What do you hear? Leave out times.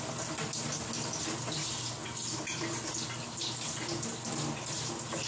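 Kitchen tap running at the sink while a knife is washed under it, a steady splashing hiss.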